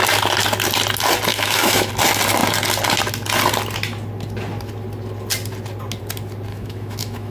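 Foil wrapper of a 1992 Fleer Ultra football card pack being torn open and crinkled for about four and a half seconds, then a few faint ticks as the stack of cards is handled.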